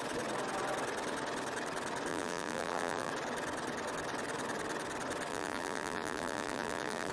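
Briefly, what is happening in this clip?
Fiber laser marking machine engraving an MDF bowl.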